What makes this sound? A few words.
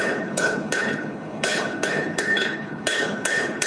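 hammer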